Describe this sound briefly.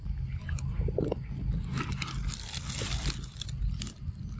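Young macaque eating ripe mango: irregular wet chewing, biting and crunching clicks.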